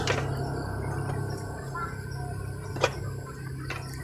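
Toyota Corona's carburetted engine idling steadily with a low, even hum and two short clicks, one near the start and one about three seconds in. It is running with its misfire and shaking largely gone after the spark-plug fix.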